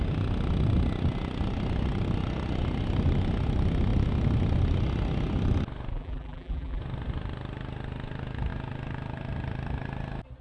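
Motorcycle running at road speed: loud engine and road noise for about the first six seconds, then suddenly quieter with a steady engine hum.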